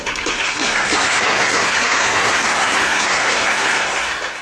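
Audience applauding. The applause starts at once, builds, then cuts off suddenly near the end.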